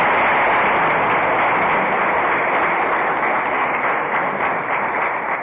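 A crowd in a hall clapping and cheering, so loud that it overloads the recording into a steady, distorted wash of noise.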